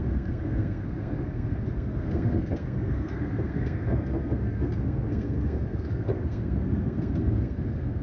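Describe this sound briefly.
Siemens Nexas electric train running along the track: a steady low rumble with faint, scattered clicks from the rails.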